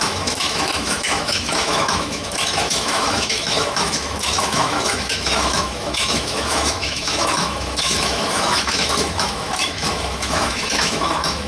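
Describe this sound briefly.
Homemade briquette press being turned by hand through a bicycle chain and sprockets.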